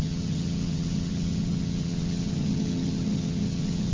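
Steady electrical hum with a stack of buzzing overtones, unchanging, and no other sound over it.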